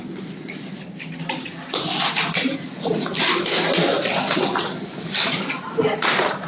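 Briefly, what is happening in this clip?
Sheets of paper rustling and crinkling as they are handled and turned over on a table close to the microphone, in irregular spells with short pauses.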